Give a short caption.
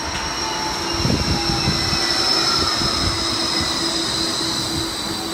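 Bombardier Flexity 2 light-rail tram coming into the stop: its electric drive whine falls slowly in pitch as it slows, over a rumble of wheel and rail noise.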